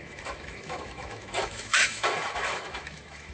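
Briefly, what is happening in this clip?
Handling noise from tools and wire in a metal utility cart: light rattles and knocks.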